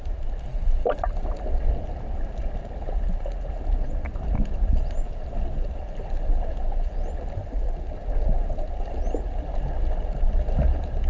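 Spinner dolphins whistling underwater: three thin rising whistles about two seconds apart, over a steady wash of water noise. Two sharp knocks stand out, one about a second in and one near the end.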